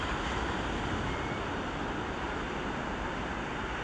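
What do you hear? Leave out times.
Ocean waves and surf: a steady rushing wash that swells and eases.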